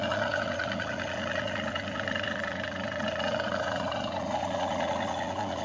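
Three-phase 4A71A4U3 induction motor (0.55 kW), delta-connected, running unloaded with a steady, even hum. It runs normally, the sign that the starts and ends of its windings were identified and connected correctly.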